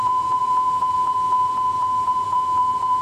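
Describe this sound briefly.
Loud, steady high-pitched warning tone from the Airbus A320 simulator's cockpit warning system.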